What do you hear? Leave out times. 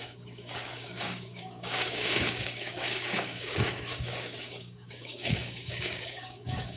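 Thin clear plastic bag crinkling and rustling in uneven bursts as a pair of sneakers is unwrapped by hand.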